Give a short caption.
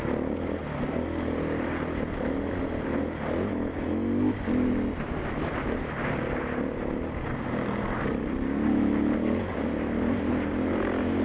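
Dirt bike engine running under way on a rocky trail, its note rising and falling with the throttle.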